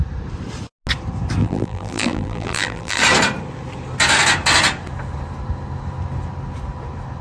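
A few short rasping scrapes and clanks from a car being loaded onto a metal car-transport trailer and strapped down, over a steady low hum.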